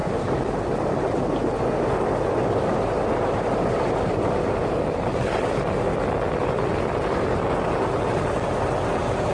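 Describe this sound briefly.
A boat's engine running steadily under way, with water rushing past the hull and wind buffeting the microphone.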